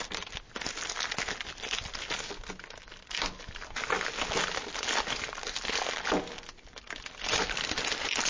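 Clear plastic parts bag crinkling and crackling as it is handled and cut open with a knife. There are a few sharp clicks along the way, the loudest about a third of the way in.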